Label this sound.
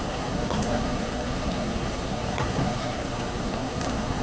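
pliers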